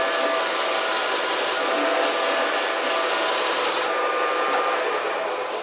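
Harbor Freight bench sander running with a wooden template held against it: a steady, loud whir with the hiss of grit on wood. The high hiss stops about three and a half seconds in, and the motor winds down near the end.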